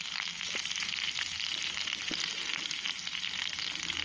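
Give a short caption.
Onions sizzling in a cast-iron skillet over a twig stove's wood fire: a steady frying hiss that slowly grows quieter, with scattered small clicks and pops.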